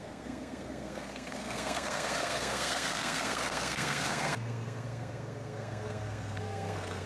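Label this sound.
SUV engine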